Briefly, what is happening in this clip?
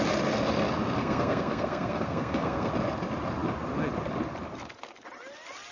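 Onboard sound of a radio-controlled P-47 Thunderbolt model rolling over dry grass: a dense rushing rattle of wheels, grass and air.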